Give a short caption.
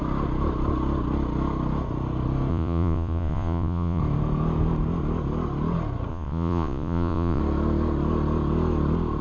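Dirt bike engine running while being ridden on a trail, its revs rising and falling again and again with the throttle and gear changes.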